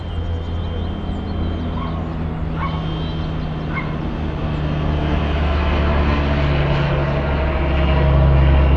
Poznan, balcony - grinder
moan of a grinder operating on a deck of a semi-detached house. plane flies over the building. (sony d50)
Poznan, Poland, April 2016